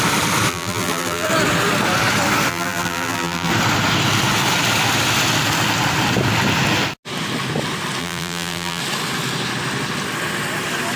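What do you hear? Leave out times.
Crew hauling a fishing net by hand on a boat at sea: a steady noise of the boat and sea water.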